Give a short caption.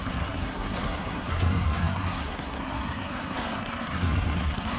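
John Deere 6115M tractor's diesel engine running at a steady idle.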